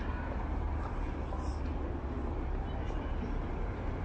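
City street traffic: cars passing on the road make a steady low rumble, with voices of passers-by mixed in.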